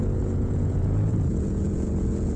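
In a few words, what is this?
motorcycle engine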